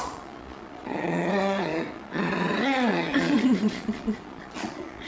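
Dogs growling in play while tugging at a plush toy between them, in two stretches of about a second each.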